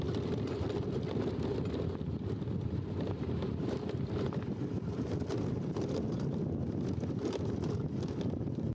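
Vehicle travel noise on a rough dirt forest road: a dense low rumble of wind on the microphone and road noise, with many small knocks and rattles. It cuts off suddenly near the end, leaving faint repeated chirping.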